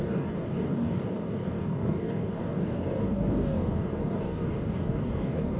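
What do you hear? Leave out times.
Engine and road noise heard from inside a moving car's cabin.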